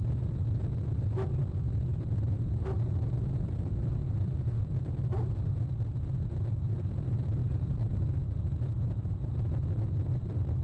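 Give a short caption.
Loud steady low rumble throughout.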